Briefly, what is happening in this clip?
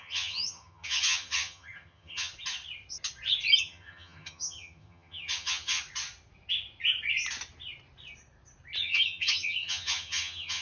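White-rumped shamas singing: varied whistled phrases broken by short pauses, mixed with bursts of rapid sharp clicking notes.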